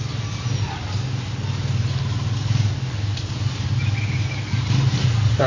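A small engine running steadily with a low rumble that stops abruptly near the end.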